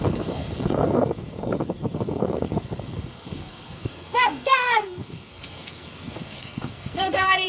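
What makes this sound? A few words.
children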